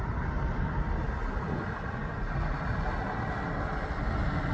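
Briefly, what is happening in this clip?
Large diesel coaches running and manoeuvring, a steady heavy engine rumble.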